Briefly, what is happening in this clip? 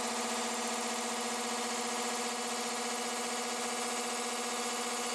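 Hwacheon VT-450 vertical turning center's live milling tool slotting a carbon-steel workpiece at 900 rpm: a steady, loud, pitched machining hum and whine over a hiss.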